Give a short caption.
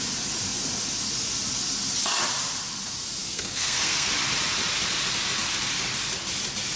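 Shell core shooting machine hissing steadily.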